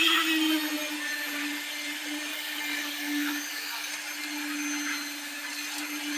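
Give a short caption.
A small motor running steadily with a constant hum that wavers slightly in pitch.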